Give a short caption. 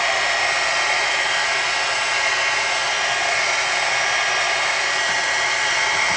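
Craft embossing heat gun blowing steadily: a constant rush of air with a steady high whine from its fan motor, held over thermal receipt paper to heat it.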